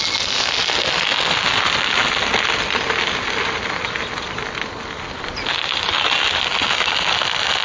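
Bicycle tyres rolling over a gravel path, a fine crackling hiss. It eases a little about halfway through and comes back louder as the loaded touring bike passes close by.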